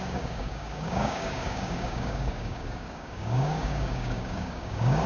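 Holden VZ Commodore SS V8 running at idle through its twin tailpipes, with the throttle blipped three times about two seconds apart; each rev rises quickly and drops back to idle.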